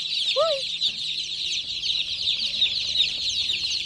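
A crowd of newly hatched chicks peeping together in a packed cage: a dense, unbroken chorus of high, short cheeps.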